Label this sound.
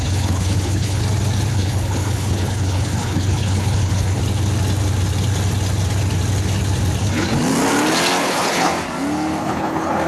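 drag car engine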